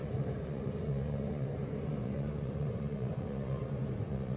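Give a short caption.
A steady low mechanical hum.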